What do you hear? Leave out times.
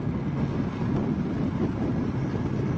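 A vehicle engine.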